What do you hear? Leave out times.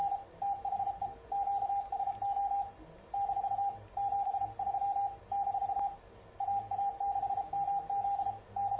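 Morse code (CW) from an ICOM IC-7300 keyed by FLDigi: a single steady tone switching on and off in dots and dashes. It is sending the closing of a contact, 'TNX FOR THE QSO' and 73.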